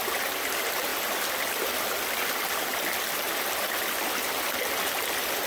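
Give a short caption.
Shallow river water rushing fast over a rocky bed, close by: a steady, even hiss of running water with splashing and little low rumble.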